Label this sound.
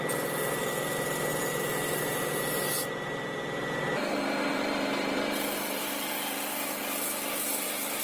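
sanding drum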